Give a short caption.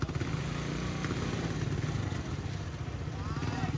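Small motorcycle engine running steadily at low road speed, a low hum with an even, rapid pulse.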